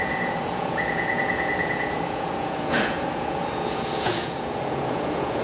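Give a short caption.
Taipei Metro C341 train coming to a stop.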